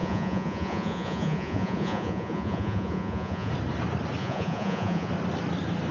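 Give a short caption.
Go-kart engine heard onboard, running steadily at racing speed, its pitch rising and falling gently through the corners.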